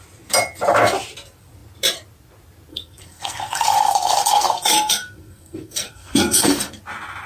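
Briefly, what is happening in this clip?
A metal spoon clinking, knocking and scraping against the metal couscoussier pot while stirring seffa vermicelli. The knocks come in scattered clusters.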